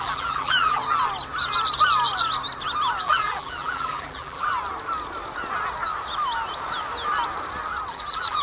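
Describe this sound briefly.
Common whitethroat singing its short, scratchy warbling phrase several times over, with pauses between, against a continuous dense chorus of other birds' chirps and calls.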